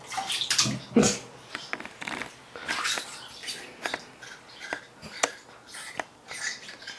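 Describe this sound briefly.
Bath water splashing and sloshing in a tub as a toddler plays with a plastic cup.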